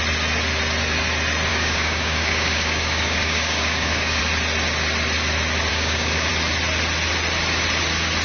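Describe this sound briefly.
Large Hatta Iron Works log band saw running steadily, its blade cutting lengthwise through a big trembesi (rain tree) log, with a deep machine hum beneath the hiss of the cut.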